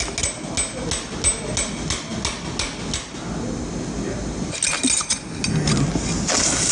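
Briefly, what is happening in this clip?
Mallet tapping a metal femoral broach into a dog's femur while the canal is shaped for a cementless hip stem.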